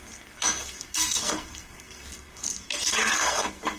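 Metal spoon stirring a thick, wet mix of cooked vegetables, coconut paste and curd in an aluminium pressure cooker. There is a sharp clink of metal on the pot about half a second in, then two spells of wet scraping stirs, the second near three seconds in.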